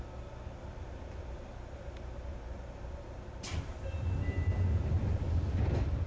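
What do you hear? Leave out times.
Seibu 2000 series electric train standing at a station: the sliding doors work.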